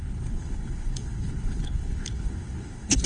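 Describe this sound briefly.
Footsteps and small twig snaps on a woodland trail over a steady low rumble.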